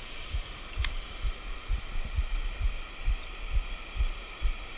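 Regular low thumps, about two a second, over a steady high hiss.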